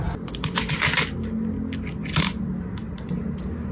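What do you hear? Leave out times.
A metal fork clicking against a thin plastic food tray.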